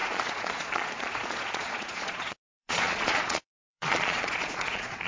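Audience applauding, the clapping dying away over the last second or so. The sound drops out completely twice for a moment.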